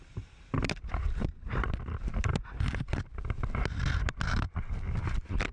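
An alligator biting and shaking an action camera, giving rapid, irregular loud knocks, clicks and scrapes over a low rumble of water and handling noise.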